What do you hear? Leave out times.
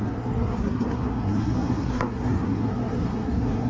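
Chef's knife chopping crispy fried chicken on a cutting board.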